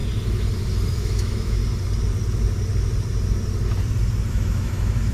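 Steady low machine hum with a rumble underneath, unchanging throughout.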